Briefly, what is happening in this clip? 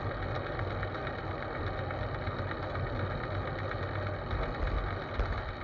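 Wind rumble over the microphone of a bicycle-mounted camera, together with tyre and road noise from riding, swelling and fading as speed and gusts change. There are a few sharp knocks.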